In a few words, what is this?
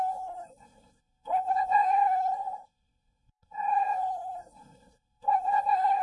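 owl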